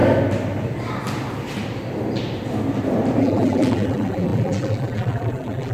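Chalk writing on a blackboard: a scattering of faint short taps and scratches as letters are formed, over a steady room hum.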